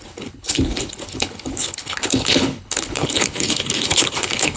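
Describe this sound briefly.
Plastic wrapping crinkling and rustling in irregular bursts as it is pulled off a network switch during unpacking.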